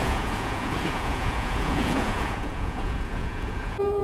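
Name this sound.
train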